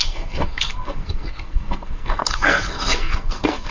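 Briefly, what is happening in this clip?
Close-miked eating of braised pork: a steady run of irregular wet smacks, clicks and chewing noises from the mouth and lips.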